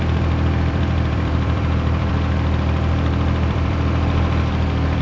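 An engine idling steadily, with an even low note that shifts slightly near the end.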